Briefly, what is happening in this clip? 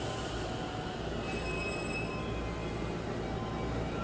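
Ten-car electric commuter train rolling slowly into the platform and braking to a stop: a steady low rumble.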